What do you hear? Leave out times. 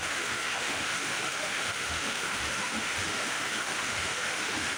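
Small mountain creek running over rocks and low cascades: a steady, even rush of water.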